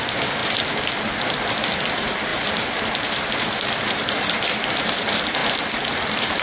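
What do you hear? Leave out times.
Heavy rain falling steadily, a dense patter of drops on surfaces.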